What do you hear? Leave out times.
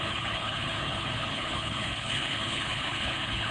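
Claas Lexion 460 combine harvester running under load while cutting and threshing grain: a steady engine and machinery drone with humming tones.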